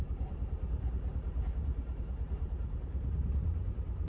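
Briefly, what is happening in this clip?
Steady low drone of the yacht's engine.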